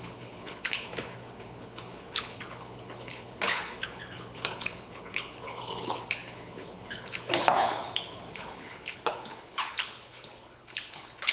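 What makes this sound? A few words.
dishes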